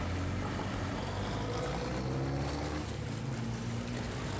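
Road traffic close by: a motor vehicle engine running with a steady low hum, its pitch rising a little around the middle, over water splashing in a fountain pool.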